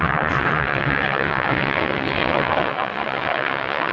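Display aircraft flying overhead: a loud, steady rushing engine noise.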